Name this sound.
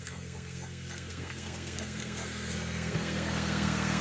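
vehicle engine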